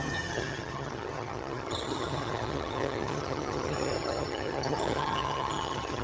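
Volleyball rally in a gymnasium: three sharp ball hits a couple of seconds apart, with echo, over the steady hubbub of players and spectators in the hall.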